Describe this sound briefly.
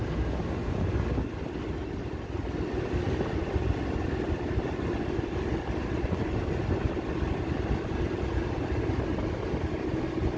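Swaraj 855 tractor's three-cylinder diesel engine running steadily under way, a constant loud drone with a held engine tone.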